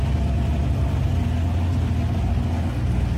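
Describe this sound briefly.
Twin gasoline inboard engines of a 1978 Carver 28 cruiser running under way, a steady low rumble.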